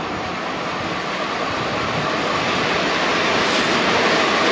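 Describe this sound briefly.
EU07 electric locomotive hauling a passenger train, approaching and passing.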